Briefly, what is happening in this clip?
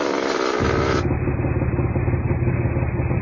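Small motor vehicle's engine running steadily.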